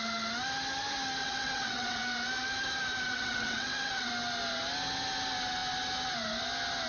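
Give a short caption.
FPV racing drone's electric motors and propellers whining as it flies, the pitch wavering up and down with the throttle.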